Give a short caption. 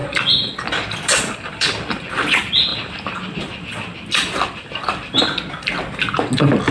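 Close-miked mouth sounds of a person eating corn on the cob from sayur asem: wet smacking, sucking and chewing as the kernels are gnawed off, with sharp clicks throughout and three short high squeaks from sucking.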